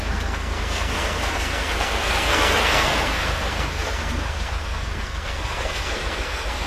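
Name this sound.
waves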